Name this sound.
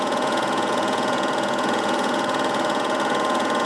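film projector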